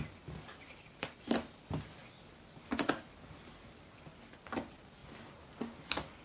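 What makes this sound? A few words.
slime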